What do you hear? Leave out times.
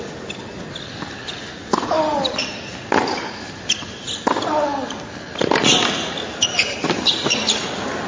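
Tennis ball knocks: a few bounces of the ball on a hard court before the serve.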